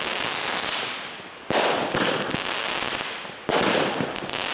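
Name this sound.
fireworks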